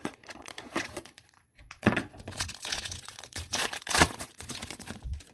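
Foil trading-card pack crinkling as it is worked out of its clear plastic tube, then torn open. The crackling is sparse at first, stops briefly about one and a half seconds in, then comes back denser and louder.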